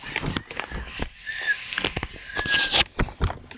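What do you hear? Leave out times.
Handling noise from the camera being fumbled with and set in place: a quick, irregular run of sharp knocks, clicks and rustles, with a couple of brief squeaks.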